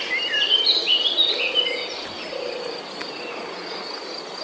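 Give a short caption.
Birds chirping over a steady, high insect trill.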